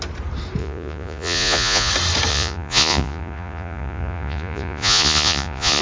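Cordless drill driving screws to fasten a licence plate to a car's front bumper, in several short ratcheting bursts, the longest about a second in and the loudest about two and a half seconds in, with two more near the end.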